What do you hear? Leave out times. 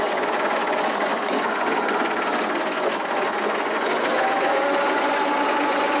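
Old farm tractor engine running steadily while driving, heard from the driver's seat.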